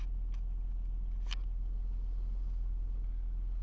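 Steady low rumble of a car idling, heard from inside the cabin. A few short clicks come near the start and about one and a half seconds in, as the camera is handled.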